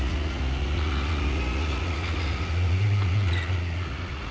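Motorcycle engine running steadily under way, a little louder about three seconds in, over a haze of wind and road noise.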